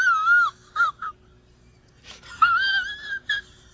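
A man crying in a high, wavering falsetto wail: two drawn-out wobbling cries with short sobs between them, about a second in and again near the end.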